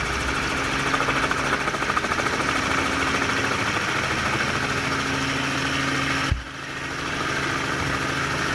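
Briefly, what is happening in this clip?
Small helicopter's engine and rotor running steadily in flight, a steady low hum under a rushing noise, heard from the open cabin side.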